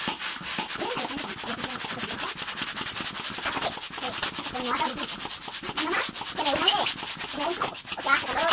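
Hand balloon pump pumping air into a foil orbz balloon in quick, even strokes, several a second, each a short hiss of air.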